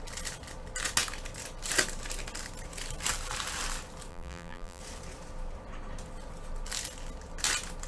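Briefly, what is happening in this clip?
Foil trading-card pack wrappers being torn open and crinkled by hand, a string of short rips and crackles, along with the cards being handled.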